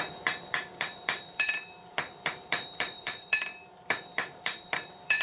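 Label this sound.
hammer on anvil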